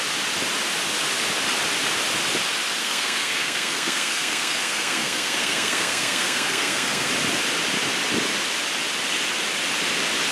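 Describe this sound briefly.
Ocean surf breaking on a beach: a steady wash of noise that swells slightly now and then.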